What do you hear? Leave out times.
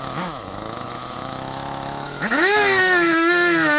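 Chainsaw engine switching between idle and full throttle.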